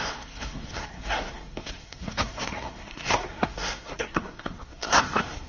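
Hands fitting a foam landing skid onto a drone's plastic arms and fastening a velcro strap: scattered small clicks, scrapes and short scratchy rasps.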